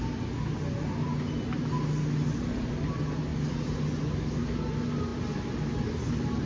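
Steady low hum and rumble of a supermarket's frozen-food aisle, with a couple of level humming tones and no sharp sounds.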